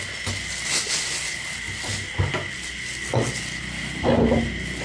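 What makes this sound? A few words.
meat grinder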